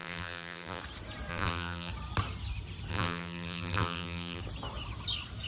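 Four sharp knocks, evenly spaced a little under a second apart, over a steady high chirring of insects, with faint bird chirps in the second half.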